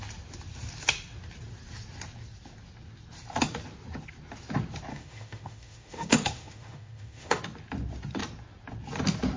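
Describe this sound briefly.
Scattered clicks and knocks of pliers on a hose clamp while a rubber coolant hose is worked loose from a plastic coolant reservoir.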